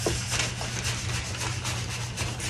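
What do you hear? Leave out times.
Thin plastic bag being rubbed by hands over wet decoupage paper on a wooden board: a steady, soft rustle with many small crackles. The hands are smoothing the wet paper flat and pressing out wrinkles.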